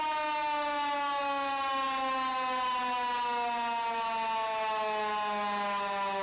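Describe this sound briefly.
Hand-cranked siren wailing.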